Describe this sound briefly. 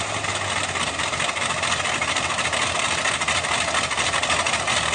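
Bristol Hercules twin-row radial aircraft engine running with its propeller turning.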